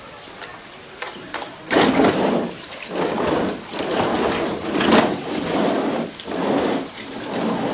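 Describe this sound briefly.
Plastic tub full of water shoved across a wet concrete floor by a sun bear: a few knocks early on.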